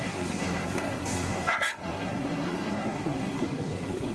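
Steady low hum of trams and road traffic going by, with one short horn toot about two seconds in.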